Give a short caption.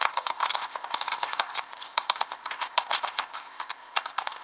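Typing on a computer keyboard: fast, irregular key clicks in runs with a few short pauses.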